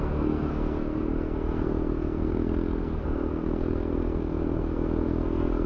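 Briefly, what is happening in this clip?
Motorcycle engine running while riding at speed, with a strong low rumble underneath.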